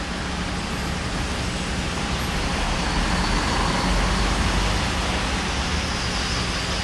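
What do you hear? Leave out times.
City street traffic noise, a steady roar of passing cars and trucks with a low hum underneath.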